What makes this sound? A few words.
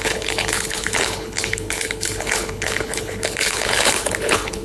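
candy wrapper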